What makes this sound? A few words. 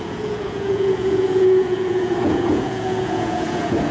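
train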